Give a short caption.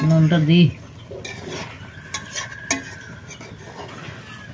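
A metal spatula stirring and scraping goat meat curry in an aluminium kadai, with sharp clinks against the pan and a sizzle from the cooking food.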